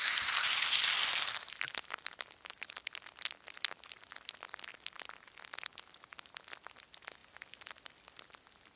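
A burst of static hiss lasting about two seconds, then faint, irregular crackling clicks, from the glitch transition and end screen of the outro.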